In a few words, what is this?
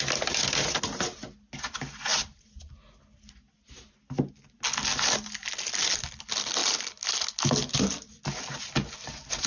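paper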